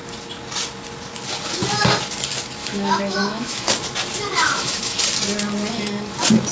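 Grocery items being handled and set down on a table: plastic and foil seasoning packets and cans rustling and shifting, with three sharp knocks as items are put down, about one and a half, three and a half and six seconds in.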